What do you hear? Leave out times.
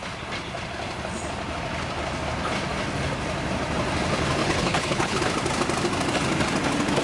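Class 37 diesel-electric locomotive passing: its English Electric V12 diesel engine running, growing louder as it approaches.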